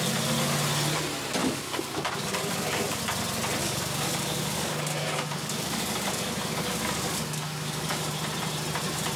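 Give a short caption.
The 18 hp engine of a small custom-built mini fire truck running while driving, its note rising and falling with the throttle.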